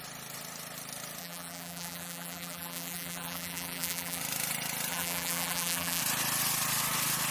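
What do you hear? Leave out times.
Riding lawn mower's engine running steadily as it drives along a wet road.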